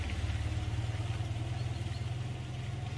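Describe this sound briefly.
An engine idling.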